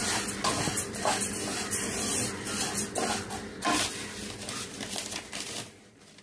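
A wooden spatula stirs and scrapes fennel seeds being dry-roasted in a wok: the seeds rustle and hiss, with repeated scraping strokes and taps against the pan. The sound fades away about five and a half seconds in.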